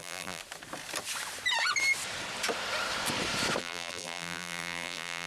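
A person getting out of a car: handling clicks and knocks at the door, the car door opening, and a loud thud about three and a half seconds in that fits the door being shut, over a steady outdoor hiss.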